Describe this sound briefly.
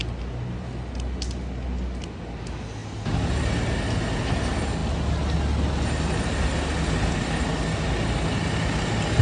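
City street traffic on wet pavement: cars and trucks pass with steady engine rumble and tyre hiss.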